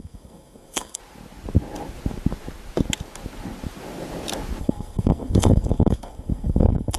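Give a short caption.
Tippmann TiPX paintball pistol shots going off sporadically, about ten sharp pops spread over the stretch, some close and some farther off.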